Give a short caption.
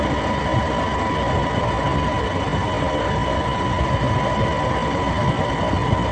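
A two-wheeler running steadily while being ridden: a constant engine and road rumble with wind noise and a steady high whine.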